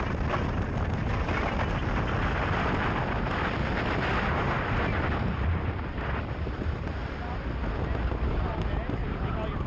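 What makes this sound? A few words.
wind noise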